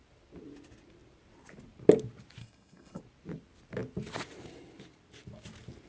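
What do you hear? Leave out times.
Metal parts of an old rusty breast drill being handled in a small room: scattered clicks and knocks.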